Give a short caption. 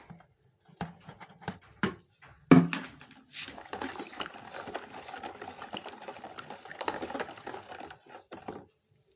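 Milky home-made bleach mixture being stirred with a wooden stick in a plastic bucket: stop-start sloshing and swishing of liquid with short quiet gaps. A few sharp knocks of the stick against the bucket.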